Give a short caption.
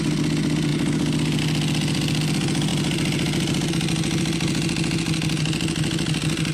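Motorcycle engine idling steadily while it warms up, after years of standing unused.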